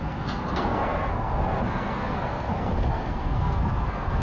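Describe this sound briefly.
Wind and road noise rumbling on the microphone of a bicycle-mounted camera during a ride, with motor traffic passing on the adjacent road.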